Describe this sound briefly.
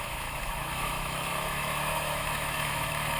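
Motorcycle engine running while riding, its pitch wavering a little with the throttle, over steady wind and road noise.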